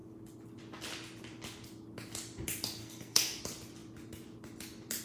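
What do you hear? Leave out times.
Hands rolling and patting a lump of soft clay into a ball between the palms: a run of irregular soft slaps and rubs.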